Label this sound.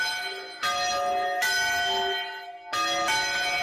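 church bell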